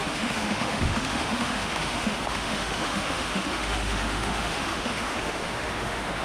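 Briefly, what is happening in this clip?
Rainwater runoff rushing steadily down a roadside drainage ditch, carrying the flow from heavy overnight rain.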